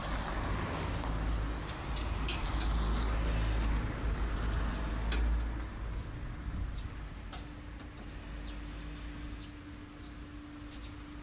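An engine running with a low rumble that grows louder to a peak about three seconds in and then eases off, with scattered sharp clicks and a steady hum in the last few seconds.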